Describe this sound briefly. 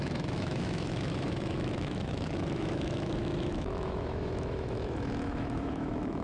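Minibike engines running hard while riding along a highway, the engine pitch rising and falling with the throttle, over a steady rush of wind noise.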